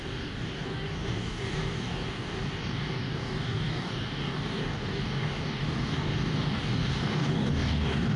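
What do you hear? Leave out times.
Automatic tunnel car wash machinery running, heard from inside the car's cabin.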